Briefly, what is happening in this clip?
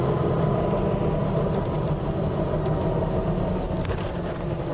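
Steady rumble and running noise of a moving road or rail vehicle, heard from inside, with a few held engine or drive tones.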